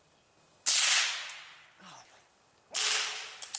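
Two gunshots about two seconds apart, each a sharp crack that fades away over most of a second.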